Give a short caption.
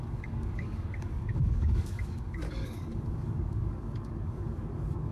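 Steady low rumble of a car's engine and tyres heard from inside the cabin while driving.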